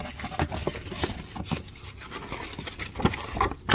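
Paper and cardboard being handled: an instruction card and tissue paper rustling and crinkling in an open box, with irregular light taps and a louder knock near the end.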